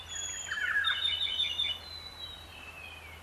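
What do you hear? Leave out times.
Forest ambience of several birds calling: thin descending whistles throughout.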